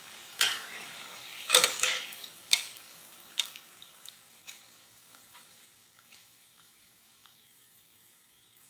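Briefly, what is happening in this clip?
Mashed-potato balls deep-frying in hot oil, a steady sizzle.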